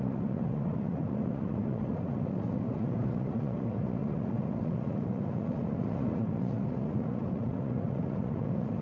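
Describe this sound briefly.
Steady, loud drone of a Pilatus PC-12's single turboprop engine and propeller, heard from inside the cabin in flight.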